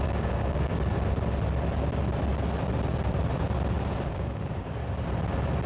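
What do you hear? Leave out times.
Helicopter in flight, heard from inside the cabin: a loud, steady drone of engine and rotor.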